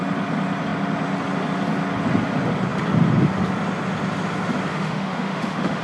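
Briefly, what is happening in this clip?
Heavy truck diesel engine running steadily at idle.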